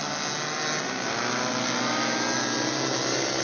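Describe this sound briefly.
Several racing motorcycles' engines revving hard as the bikes race past on sand, with overlapping engine notes rising and falling as they pass.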